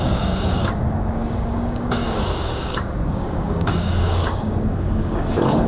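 Air-operated steel ramp on a truck carrier deck unfolding: an air hiss that cuts off about a second in, then a run of sharp clicks about once a second, and one loud clunk near the end as the ramp swings over.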